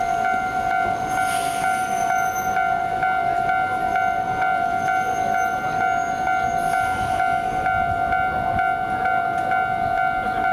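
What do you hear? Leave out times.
Electric trains at a station: a steady whine runs throughout.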